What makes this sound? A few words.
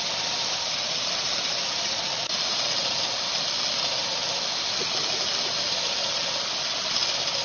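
machine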